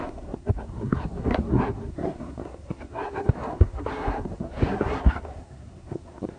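Irregular knocks, taps and rustling of things being handled close to the microphone, thinning out near the end.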